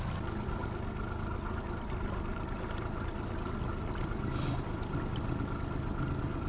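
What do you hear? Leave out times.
Honda 30 hp four-stroke tiller outboard running steadily at low trolling speed, with water washing along the hull.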